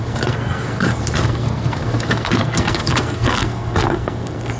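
Handling noise: about eight sharp knocks and clicks scattered over five seconds, over a steady low hum.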